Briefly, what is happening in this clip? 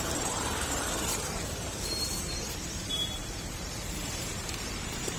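Water from a garden hose running and splashing as a buffalo is washed down: a steady hiss.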